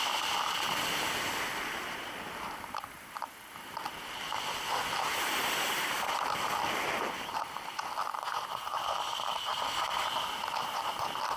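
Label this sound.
wind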